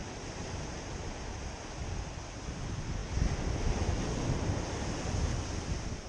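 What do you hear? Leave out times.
Small surf breaking and washing up a sandy beach, with wind buffeting the microphone.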